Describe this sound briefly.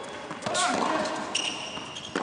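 Tennis ball struck back and forth in a baseline rally on a hard court.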